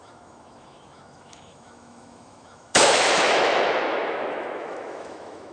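A single gunshot, fired at a deer, about two and a half seconds in. The sharp report is followed by a long echo that fades away over about three seconds.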